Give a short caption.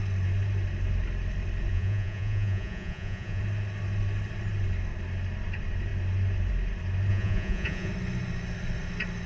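A Mitsubishi Triton's engine running at low revs as the 4WD crawls up rock steps, with an uneven low rumble.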